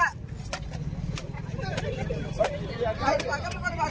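Glass liquor bottles smashing on the ground: a string of sharp cracks at uneven intervals, over a steady low rumble, with crowd voices building from about halfway.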